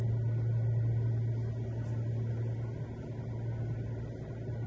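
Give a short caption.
Cable-drawn Poma-Otis automated people mover running along its guideway, heard from inside the car: a steady low hum with an even rumble beneath it.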